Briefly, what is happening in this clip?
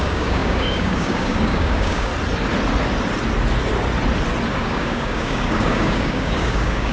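Flowing river water rushing steadily, an even noise with a low rumble underneath.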